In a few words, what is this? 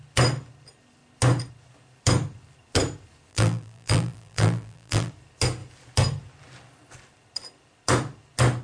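axe on chainmail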